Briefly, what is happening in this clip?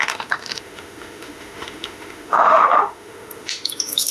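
Cream cheese and sugar being worked in a glass bowl with a silicone spatula: short squishing and scraping strokes with light clinks against the glass, and brief pours of liquid.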